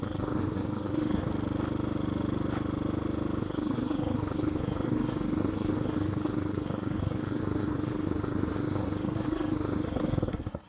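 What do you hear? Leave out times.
Tao Tao TBR7 motorcycle's small single-cylinder engine running steadily at low speed.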